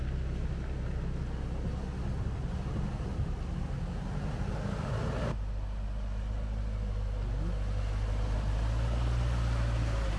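Off-road 4x4 engine running under a steady rushing noise, with an abrupt change in the sound about five seconds in.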